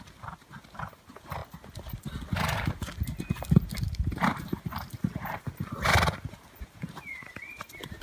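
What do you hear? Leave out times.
Horses' hooves thudding on a sand arena as horses canter around the school, the dull hoofbeats swelling in runs as a horse passes close and fading as it moves away.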